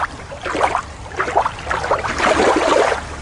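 Underwater recording: irregular bubbling, many short rising gurgles, over a faint low steady hum.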